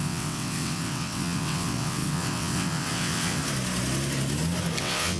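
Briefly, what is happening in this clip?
A modified Jeep 4WD's engine working as the Jeep crawls down a rough sandy track, its pitch rising and falling as the throttle is eased on and off. It grows steadily louder as the Jeep comes close.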